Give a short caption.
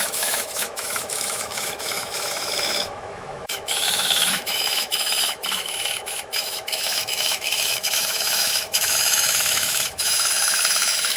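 A hand-held turning tool cutting a large wooden blank spinning on a wood lathe, making a continuous rough scraping that is broken by many short gaps.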